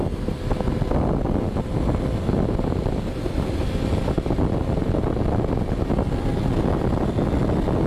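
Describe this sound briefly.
Steady, loud rush of wind and engine noise from a sport motorcycle riding at highway speed.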